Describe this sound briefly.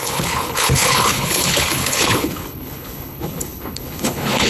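Plastic snack wrapper being crinkled and torn open by hand.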